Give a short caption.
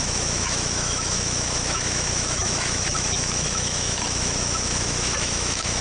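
Steady high-pitched drone of forest insects, one unbroken whine over a faint rustling background.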